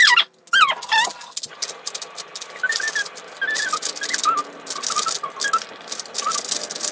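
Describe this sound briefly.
Plastic 3x3 Rubik's cube being turned fast by hand: a quick, irregular stream of clicking and clacking layer turns.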